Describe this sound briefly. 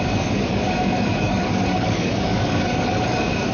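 A machine drone runs steadily, with a few faint whining tones held at constant pitch.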